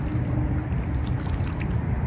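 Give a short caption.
Wind rumbling on the microphone, with a few small splashes and sloshes of water as a small largemouth bass is let go in the shallows; a faint steady hum runs underneath.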